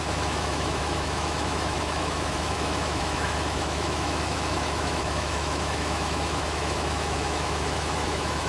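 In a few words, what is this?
truck engine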